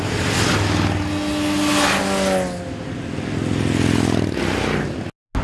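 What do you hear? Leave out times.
A column of large touring motorcycles riding past, engines running steadily.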